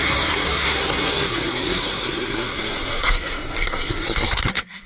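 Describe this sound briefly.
Quad-bike engines running over rumbling wind and off-road noise, the sound changing abruptly several times.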